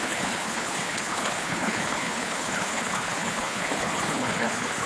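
Water pouring steadily over a small concrete spillway into a shallow canal.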